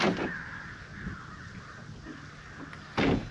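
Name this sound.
tailgate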